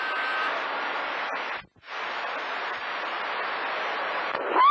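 CB radio receiver on channel 28 hissing with open-channel static from skip reception, cutting out briefly about two seconds in. Near the end a loud whistle-like tone slides up and then back down over the static.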